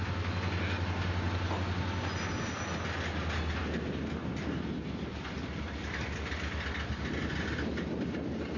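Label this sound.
freight train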